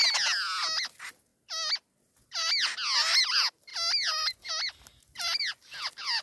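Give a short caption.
Nestling birds begging in the nest: a dense, rapid stream of short, high squeaky chattering calls with only brief pauses.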